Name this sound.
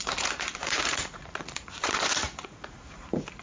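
plastic packaging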